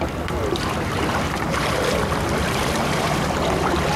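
Paddles of a two-person sprint kayak dipping and splashing in the water as the boat pulls away from the pontoon, with a few sharp knocks near the start, over a steady background hiss that slowly grows louder.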